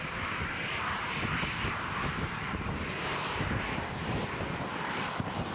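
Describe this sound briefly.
Boeing 737's twin CFM56 turbofans running at low taxi thrust: a steady jet whine and rush that swells and eases a little as the airliner rolls past.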